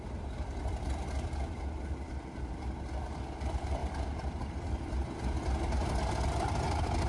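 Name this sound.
diesel locomotive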